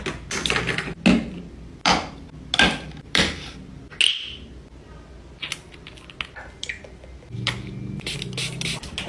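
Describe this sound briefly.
Plastic skincare bottles and jars handled on a shelf: a run of sharp clicks, taps and knocks as they are picked up and set down.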